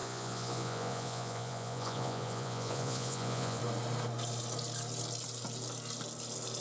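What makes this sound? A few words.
garbage disposal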